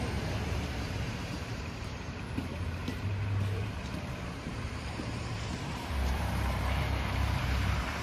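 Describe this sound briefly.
Street traffic on wet roads: tyres hissing past.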